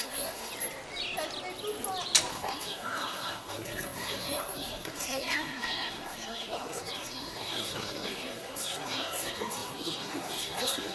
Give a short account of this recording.
enregisté lor du tournage pigalle la nuit